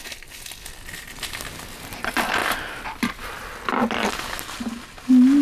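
Wrapping crinkling and rustling while jewelry is handled, with a few sharp clicks. Near the end a woman hums one short steady note.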